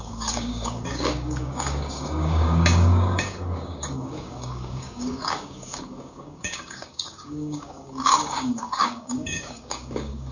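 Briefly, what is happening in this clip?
A person biting into and chewing crispy fried food.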